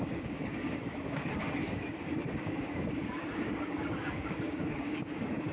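Train running steadily, heard from on board: a continuous rumble of wheels on rails with irregular clatter.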